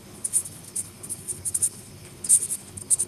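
Marker tip writing on paper: a quick, irregular run of short, high scratchy strokes as letters are written.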